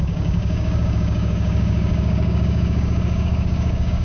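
Yamaha V Star 1300's V-twin engine running steadily while the motorcycle cruises, its low, pulsing note holding an even pitch.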